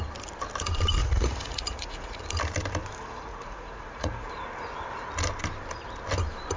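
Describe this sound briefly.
Finches pecking at seed on a wooden bird feeder: irregular sharp clicks and taps.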